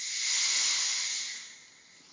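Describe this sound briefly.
Gas hissing out of a plastic screw-cap bottle of homebrewed imperial red ale as the cap is loosened.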